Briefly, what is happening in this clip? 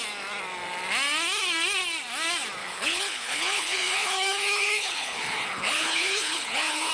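Tamiya TNX 5.2 radio-controlled truck's small two-stroke nitro engine revving up and down over and over as it is driven, a high whine that rises and falls with the throttle.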